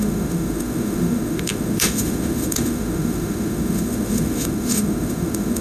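Three sharp plastic clicks a second or so apart, the middle one loudest, with faint crackles later, from a plastic icing tube being handled and squeezed over slime in a glass bowl. A steady low hum lies underneath.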